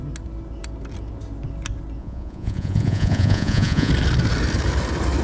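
Model train running on the raised track: a few sharp clicks, then a louder steady rumble of running wheels from about two and a half seconds in.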